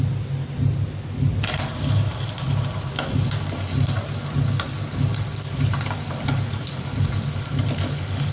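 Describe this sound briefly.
Paneer-and-potato koftas frying in hot oil.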